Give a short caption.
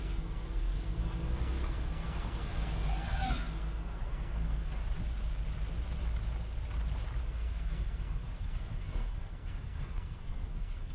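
Suzuki Jimny driving off-road: a steady low engine and drivetrain rumble with wind buffeting the microphone.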